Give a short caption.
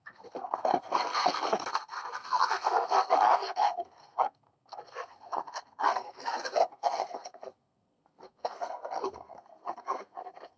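Latex modelling balloons being twisted and folded by hand into a rabbit, the inflated balloons rubbing against each other in irregular bursts with short pauses.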